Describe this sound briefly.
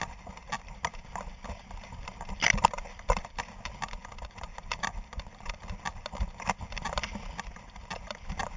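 Camera harness on a running hunting dog: dry grass stems brushing and scraping against the camera, with the dog's footfalls and irregular sharp knocks against the mount, a few of them louder.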